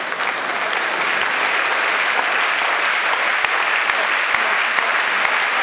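Large tennis-stadium crowd applauding steadily, a dense wash of handclaps with single sharp claps standing out.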